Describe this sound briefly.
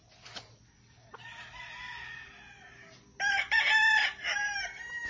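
Gamefowl roosters crowing several times.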